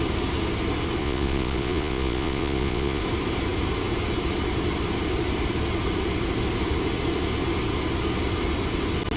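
A car's air conditioning running steadily inside the cabin: an even, low rumble with no breaks.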